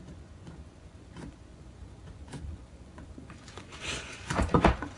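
Hands working on pickguard wiring and tools: a few faint ticks, then a flurry of small clicks and rustling in the last second and a half.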